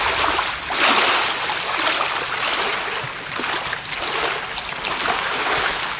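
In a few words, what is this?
waves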